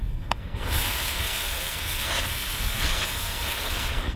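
Oxy-fuel cutting torch hissing loudly and steadily as its jet cuts into an aluminum AR-15 lower receiver. The hiss starts about a second in, just after a short click, and cuts off sharply near the end.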